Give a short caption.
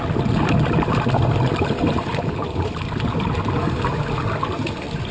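Scuba diver's regulator breathing, heard underwater through the camera housing.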